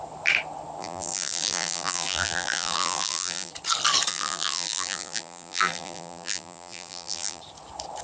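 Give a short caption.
A few sharp plastic clicks as the lid comes off a small slime cup.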